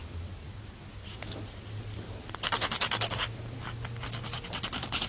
Filing Acrylic Nails
Me filing my acrylic nails with a heavy duty file.
Sounds kind of cool. No credit ever required.
Filing, scratching, rasp